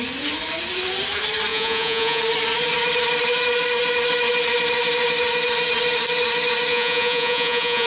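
Electric bike hub motor spinning up at full throttle with its wheel spinning in place on a concrete floor: a whine that rises in pitch over about two seconds, then holds steady. The tyre spins hard enough against the floor to scuff off rubber and smoke.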